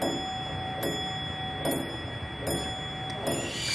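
A clock-like tick sounding about every 0.8 s, five times, over held high tones, like a ticking effect in a film score. A hissing swell rises near the end.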